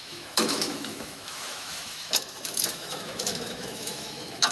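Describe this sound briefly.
Gates of an original Graham Brothers lift being worked by hand.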